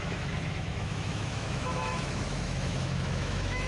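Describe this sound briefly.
Fire truck engine idling steadily.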